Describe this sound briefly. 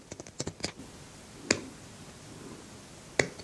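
Hand tin snips cutting a small piece of thin tin sheet: a dozen or so sharp snips at irregular intervals.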